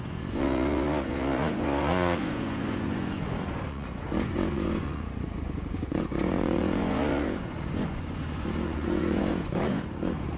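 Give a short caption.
Dirt bike engine recorded from the rider's helmet, revving up and dropping back again and again while riding, with scattered clattering knocks as the bike goes over rough ground.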